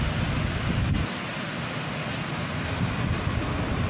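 Wind buffeting the microphone outdoors, a gusty low rumble over a steady hiss, with a brief low thump about a second in.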